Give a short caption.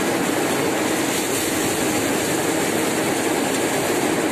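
Tractor-driven paddy thresher running steadily while paddy straw is fed into its hopper and threshed.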